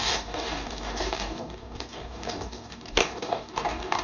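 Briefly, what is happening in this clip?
Cardboard and clear plastic toy packaging being handled: irregular clicks, taps and crinkles as a large plastic toy robot is worked out of its box and tray.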